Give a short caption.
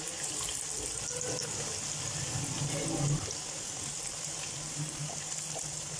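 Gram-flour pakoras deep-frying in hot oil in a wok: a steady sizzle with small crackles and pops, over a low hum.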